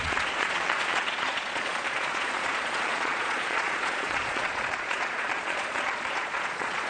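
Audience applauding steadily, a dense clatter of many hands clapping.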